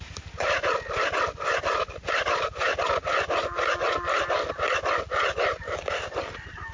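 Knife chopping a tomato against a plastic plate: rapid, regular knocks, about three to four a second.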